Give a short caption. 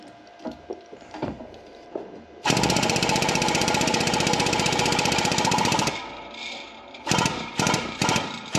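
Shop press seating the top ball bearing onto a stepper motor's new shaft through a socket.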